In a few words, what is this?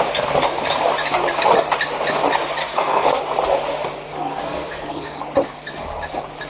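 elephants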